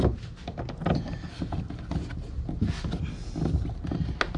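Irregular clicks, knocks and scrapes of a stubby hand screwdriver driving screws into a through-hull wiring fitting set in a plastic kayak hull, with one sharper click near the end.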